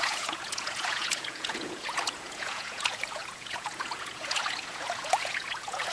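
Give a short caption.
Shallow lake water trickling and splashing softly at a pebble shore as a toddler's hands and feet stir it, with many small scattered splashes and clicks.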